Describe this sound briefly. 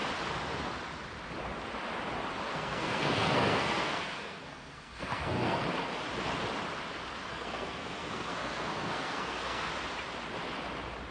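Caribbean Sea surf.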